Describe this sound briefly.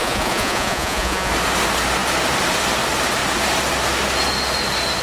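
Steady hiss of heavy rain, with the low rumble of a passing passenger train underneath.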